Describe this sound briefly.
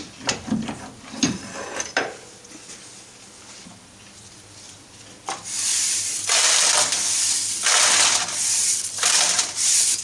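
Metal swarf being scrubbed and scraped out of a lathe bed by hand.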